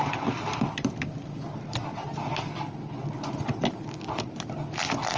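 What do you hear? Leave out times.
Thick slime stretched and folded by hand, giving sticky, irregular clicks and pops.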